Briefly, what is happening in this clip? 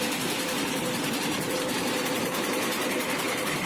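Ice crushing machine running steadily, a loud continuous mechanical drone with a fast regular pulse as ice blocks are fed in and ground to crushed ice.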